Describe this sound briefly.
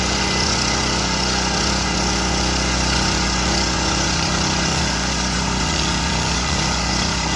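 Ruris 751KS motor hoe with eight tines running steadily as it churns soil.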